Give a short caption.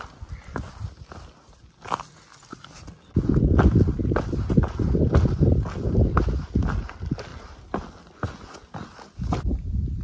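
A hiker's footsteps on a trail, an irregular series of steps with low rumbling noise on the microphone.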